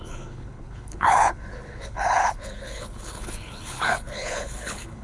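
A woman panting with a few sharp breaths through the open mouth, the first two the loudest, as she cools her mouth after hot chili sauce.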